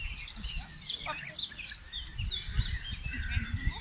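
Small birds singing and chirping, many short calls overlapping, over a low rumble.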